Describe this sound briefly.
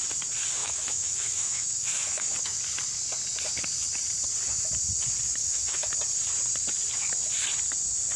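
Insects droning steadily on one high pitch, with footsteps and rustling through grass on a dirt path.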